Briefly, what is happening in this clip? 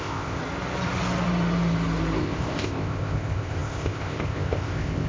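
Steady low rumble of road traffic.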